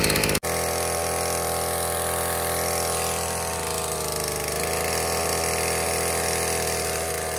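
Small 50cc two-stroke mini dirt bike engine running as the bike is ridden. A louder, rapidly pulsing high-revving stretch cuts off abruptly about half a second in, and the engine then runs at a steady, even pitch.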